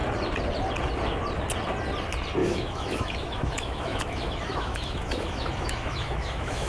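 Mouth sounds of a man eating rice and boiled greens by hand: sharp smacks and clicks every second or so. Behind them, small birds chirp rapidly and constantly in short falling notes.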